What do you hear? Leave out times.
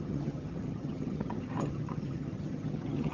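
A steady low mechanical hum.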